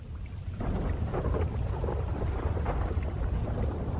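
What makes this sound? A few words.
thunderstorm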